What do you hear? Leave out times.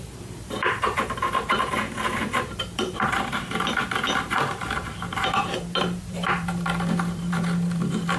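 Pencil scratching against plywood as the mounting holes of a metal bench vise are marked through the casting's holes, with sharp clicks and knocks as the vise and level are handled.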